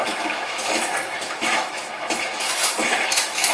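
A film soundtrack played through home speakers: a run of sharp metallic clinks and rattles over a hissy bed of noise, coming thickest near the end.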